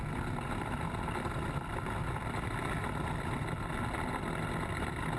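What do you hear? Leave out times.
Polaris RZR side-by-side driving at a steady pace over a dirt and gravel track: a loud, unbroken engine drone mixed with tyre and road noise, heard close up from the front bumper.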